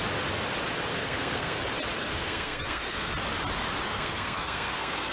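Floodwater pouring and rushing in a loud, even hiss with no breaks.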